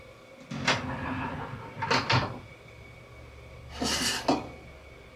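A kitchen cupboard door being opened, with a click and then two knocks. About four seconds in, a mug scrapes briefly across the shelf and ends in a sharp clink as it is taken out.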